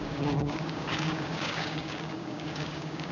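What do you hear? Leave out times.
A swarm of giant honey bees buzzing in a steady drone around their comb.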